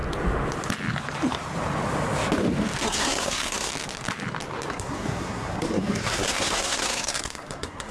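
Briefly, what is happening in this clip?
Blackboxx Heyloo fireworks bursting in the air.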